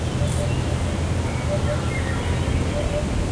Forest Ambience 1
A Simple forest Ambience recorded in Monte Gelato (Italy) during summer, using a Zoom H4n.